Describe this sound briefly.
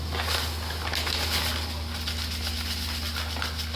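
Dry black groundbait pouring out of a plastic bag into a plastic bucket: a faint soft hiss with a few light rustles and crinkles of the bag, over a steady low hum.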